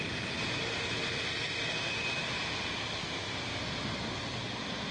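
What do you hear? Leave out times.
Boeing 747-400F jet engines on the runway.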